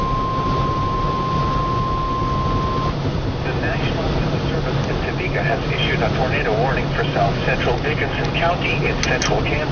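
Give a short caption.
NOAA Weather Radio alert for a tornado warning.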